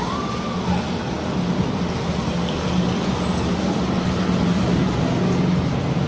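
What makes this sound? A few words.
hair clipper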